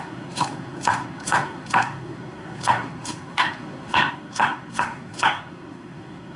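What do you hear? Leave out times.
Knife chopping cucumber sticks into small cubes on a wooden cutting board.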